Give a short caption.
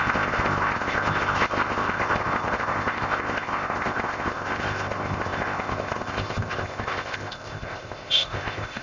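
Wind rushing over the microphone, mixed with engine and tyre noise, from a ride on a moving motorbike.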